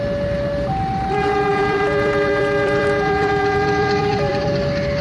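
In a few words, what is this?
crossing alarm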